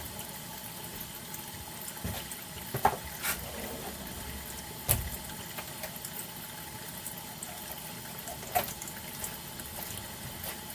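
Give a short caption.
Thin stream of tap water running steadily into a stainless steel sink. Scattered short knocks and clicks sound over it.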